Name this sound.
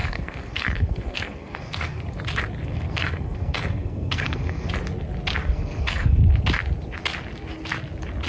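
footsteps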